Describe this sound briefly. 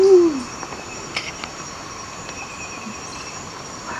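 Steady high-pitched chorus of rainforest insects.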